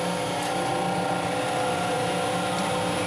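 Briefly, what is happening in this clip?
Small Vincent screw press running steadily under its variable-frequency drive while frac-drilling cuttings feed into it: an even machine hum with several held tones over a hiss.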